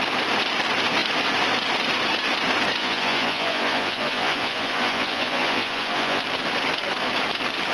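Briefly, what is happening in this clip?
Automatic through-hole component insertion machine for PCB assembly running: a steady, dense rattling hiss that stays the same level throughout.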